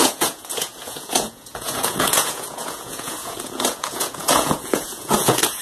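Duct tape being slit with a utility knife and pulled off a cardboard box: irregular scraping, crinkling and tearing of tape and cardboard, with several louder bursts.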